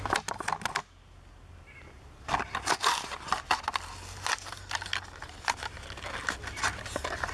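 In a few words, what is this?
blister pack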